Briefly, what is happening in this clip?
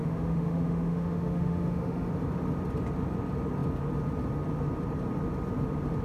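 Steady cabin drone of an Airbus A319 in descent, heard from inside the cabin: jet engine hum over a constant rush of airflow.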